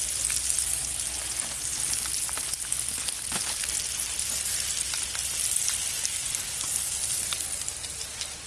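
Sausage links sizzling and spitting fat on a hot stone slab over a wood fire: a steady hiss scattered with small pops and crackles, easing slightly near the end as the sausages are lifted off.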